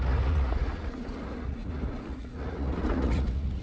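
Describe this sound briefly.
Scott Gambler downhill mountain bike ridden fast down a dirt trail, heard from the rider's GoPro: a steady deep rumble of wind buffeting the microphone, with tyres rolling over dirt and the bike clattering over bumps.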